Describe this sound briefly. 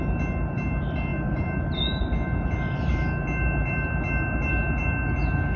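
Distant locomotive air horn, a Nathan K5LA on a GE C40-9W, sounding a long held chord as the train approaches the crossing.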